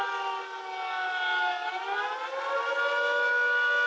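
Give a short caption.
Castle Castings dual-tone electric air raid siren sounding a wail.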